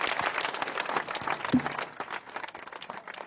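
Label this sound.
crowd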